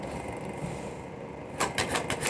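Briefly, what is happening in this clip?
A deck of tarot cards being shuffled in the hands and dealt onto a table: three runs of quick card clicks.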